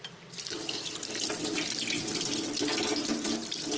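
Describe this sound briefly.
Tap water running into a stainless steel sink and splashing over produce held under the stream.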